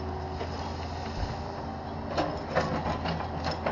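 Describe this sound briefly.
Caterpillar 305.5E2 mini excavator's diesel engine running steadily under digging load.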